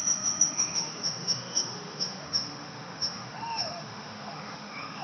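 Common kingfisher giving a run of shrill, high-pitched calls, quick at first, then slowing and petering out about three and a half seconds in.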